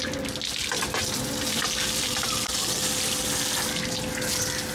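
Water from a garden hose spraying and splashing onto a motorcycle's front wheel and engine: a steady hiss with scattered small ticks of drips and splashes. A faint steady hum runs underneath.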